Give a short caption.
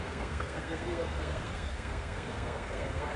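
A steady low rumble from race vehicles idling at the far starting line while they are staged, with distant crowd chatter.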